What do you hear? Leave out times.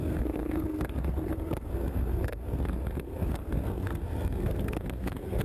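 Alfa Romeo Autodelta 2.5 V6 of a three-point racing hydroplane running under way, heard from the bow, with constant buffeting on the microphone.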